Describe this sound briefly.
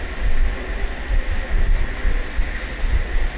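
Steady background noise on an open microphone: a fluctuating low rumble under a constant hiss, with a faint steady high whine.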